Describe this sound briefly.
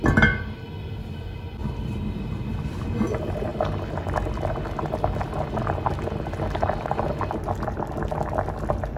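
A knock.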